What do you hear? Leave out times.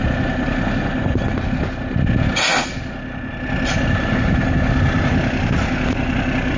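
1988 Freightliner FLD 120 truck tractor's diesel engine idling steadily.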